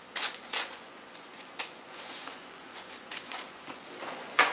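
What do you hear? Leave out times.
Loose plastic wrapping on a boxed CD set being opened and slipped off, crinkling and crackling in irregular bursts.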